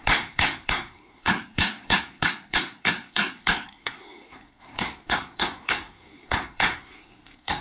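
Hand hammer striking hot steel bar on the edge of an anvil to square a 90-degree bend. The blows are sharp and ringing, about three a second, in short runs with a pause of about a second near the middle.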